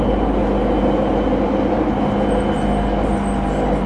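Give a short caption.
In-car running sound of a JR 209 series 0 commuter EMU motor car with its original, un-renewed traction equipment: steady noise of wheels rolling on rail with the drive's hum.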